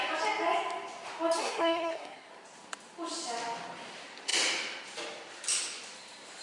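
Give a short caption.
An indistinct, high-pitched voice speaking in short phrases, with a few short knocks in between.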